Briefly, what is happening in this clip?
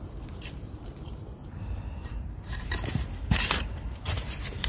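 Snow crunching underfoot and a garden fork being handled in the snow.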